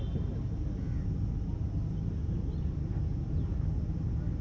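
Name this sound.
cricket bat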